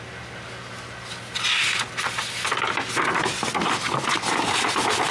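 Sketchbook paper pages rustling as a hand lifts and turns them, starting about one and a half seconds in as a rapid run of sharp crackles.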